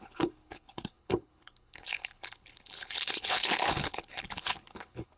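Trading cards clicking and sliding against each other, then a foil card-pack wrapper crinkling for about two seconds as it is handled.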